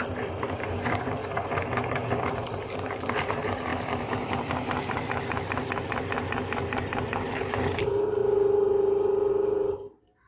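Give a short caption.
Belt-driven meat grinder running steadily while toothpaste tubes are fed into the hopper and ground by its auger.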